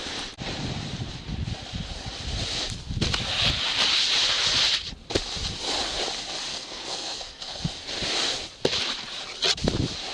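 Snowboard sliding over snow: a hissing scrape of the base and edges that swells and fades, dropping away briefly about four and a half seconds in, with a few sharp knocks.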